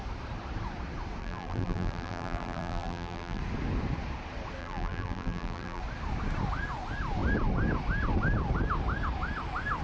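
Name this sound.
siren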